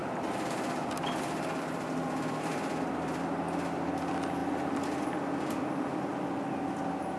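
Cabin running sound of a 2003 Mitsubishi Fuso Aero Midi MK (KK-MK23HM) non-step route bus under way: the diesel engine drones steadily over road and tyre noise.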